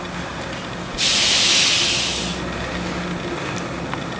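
Steady background hiss, with a louder burst of high hissing about a second in that lasts just over a second and cuts off abruptly.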